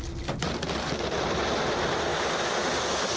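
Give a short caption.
A vehicle engine running steadily.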